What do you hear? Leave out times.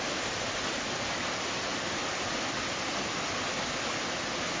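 Small waterfall on a rocky mountain stream, its water rushing and splashing in a steady, loud hiss.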